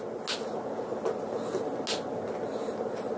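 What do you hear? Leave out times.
A knife slicing through avocado and striking a wooden cutting board.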